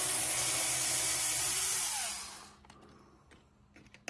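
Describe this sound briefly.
Small electric drill-driver backing screws out of an RC car chassis.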